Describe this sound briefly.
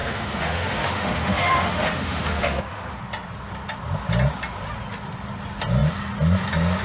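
Lifted Geo Tracker's engine running and revving as it crawls over dirt mounds, with scattered knocks and clunks from the truck.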